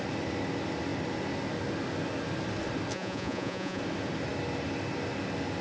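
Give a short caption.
Steady hum of running machinery, with a few steady tones over an even fan-like noise and no sudden events.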